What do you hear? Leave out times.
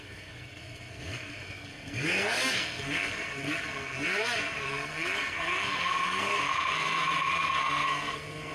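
Snowmobile engines revving as sleds ride past on a snowy trail, the pitch sweeping up sharply with each pass.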